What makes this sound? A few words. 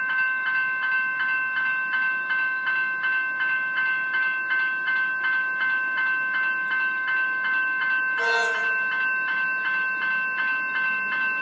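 level crossing bells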